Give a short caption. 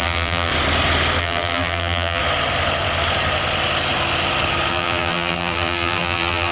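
Allis-Chalmers farm tractor's engine running steadily at high revs under load as it drags a weight-transfer pulling sled down the track.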